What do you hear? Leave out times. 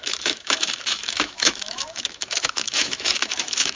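Cardboard doors of a Milkybar chocolate advent calendar being torn and pulled open by hand, with foil wrappers crinkling.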